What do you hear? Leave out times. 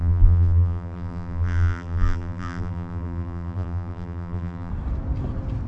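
A crow cawing.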